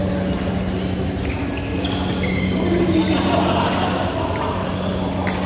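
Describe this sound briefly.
Badminton rally in a large hall: a few sharp racket hits on the shuttlecock and short squeaks of shoes on the court floor, over a steady low hum.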